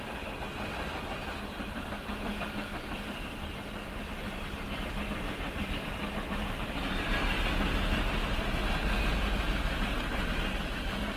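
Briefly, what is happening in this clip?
Norfolk Southern mixed freight train rolling past, heard through a dashcam inside a car as a steady rumble.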